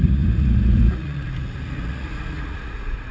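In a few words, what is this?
wind noise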